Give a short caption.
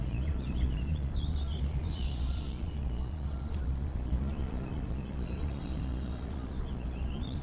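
Birds chirping in short repeated calls over a steady low rumble of outdoor background noise.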